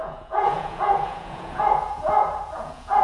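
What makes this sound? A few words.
puppy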